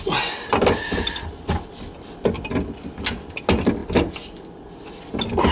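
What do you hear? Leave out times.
Irregular knocks, clicks and scraping from plastic PVC drain pipe and fittings being handled, and a metal wrench being worked on the slip nut where the drain arm meets the cast-iron tee under a kitchen sink.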